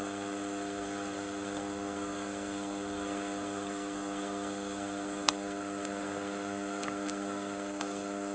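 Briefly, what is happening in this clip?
Steady electrical mains hum, a fixed buzz of several tones with no change in pitch.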